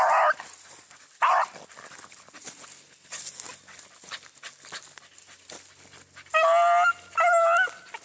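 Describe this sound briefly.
Beagles baying as they work a scent line.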